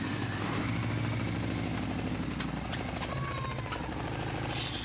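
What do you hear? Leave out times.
Harley-Davidson Road Glide's V-twin engine running, with the throttle changing a few times as it is ridden up onto a pickup bed.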